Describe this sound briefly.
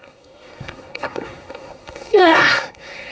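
Scattered knocks and scuffs of someone clambering onto a perforated metal playground deck, with a phone handled close against the metal.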